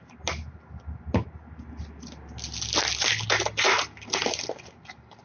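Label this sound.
card pack wrapper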